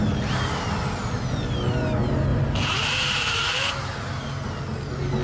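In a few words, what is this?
power drill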